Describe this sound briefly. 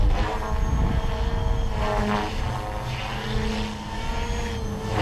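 MSH Mini Protos RC helicopter flying, its rotor and motor whine shifting up and down in pitch as it manoeuvres and passes overhead, over a low rumble.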